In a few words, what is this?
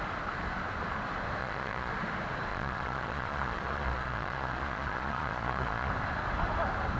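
car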